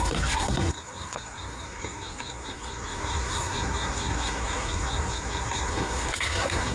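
Water splashing around a landing net holding a hooked crucian carp for about the first second. Then an insect chirps in an even pulse of about four a second, with a few clicks near the end as the fish is handled in the net.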